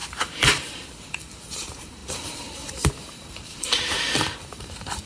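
Clear plastic Blu-ray case snapping open with one sharp click about half a second in, followed by a few faint taps and a short rustle of the plastic case being handled.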